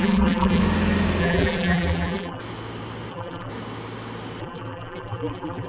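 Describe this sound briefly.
City bus engines running.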